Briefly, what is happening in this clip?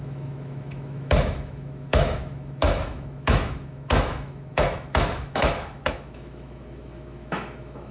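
Kitchen knife chopping hard through chicken on a cutting board.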